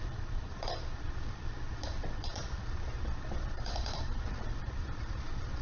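Computer mouse clicking several times as folders are opened in a file dialog, with a quick double click about three and a half seconds in. A steady low hum runs underneath.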